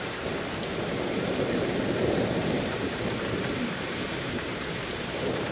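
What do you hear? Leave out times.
Steady rain splattering on wet pavement.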